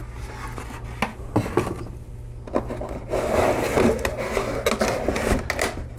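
Cardboard and molded pulp packaging being handled: soft rubbing and scraping with scattered light taps, quiet at first and busier from about three seconds in.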